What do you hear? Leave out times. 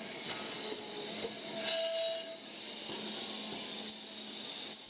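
Type 780 tramcar's steel wheels squealing on a tight street-track curve.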